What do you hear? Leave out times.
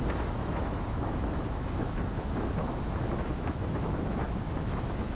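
Steady low rumble of a car on the move: road and tyre noise, with wind buffeting the GoPro's microphone.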